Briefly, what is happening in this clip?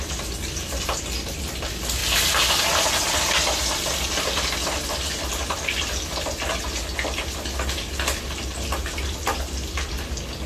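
Pieces of mud carp frying in hot oil in a pan over a below-medium flame: a steady sizzle with scattered crackles and pops.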